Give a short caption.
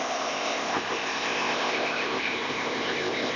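Siemens Desiro Classic electric multiple unit (OSE class 460) passing close by: a rising rush of wheels on rail with a motor whine that drops slightly in pitch as it goes past.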